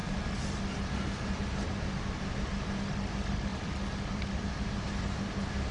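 A steady low hum and rumble with a constant tone, unchanging throughout, and a faint hiss above it.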